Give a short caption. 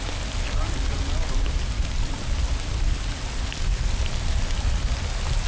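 Steady rain with scattered drops ticking close by, over a heavy, uneven low rumble of wind buffeting the microphone in stormy weather.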